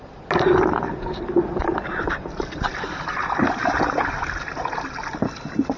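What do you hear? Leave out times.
Water sloshing and splashing in a plastic bucket as potatoes are washed by hand.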